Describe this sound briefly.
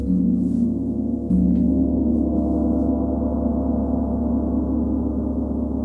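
Large Tibetan gong (model 90ST-II) struck with a round-headed mallet.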